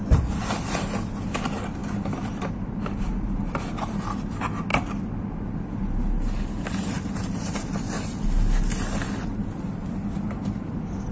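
Cardboard packaging and a foam wrap being handled while a switch is unboxed. Soft rustling and a few light taps and clicks come in two busier stretches, one shortly after the start and one in the second half.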